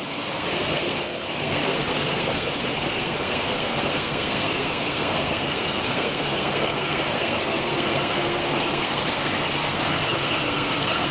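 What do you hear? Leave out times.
Machinery of an organic fertilizer pellet production line running in a factory hall: rotary drum, fans and conveyors making a loud, steady mechanical noise.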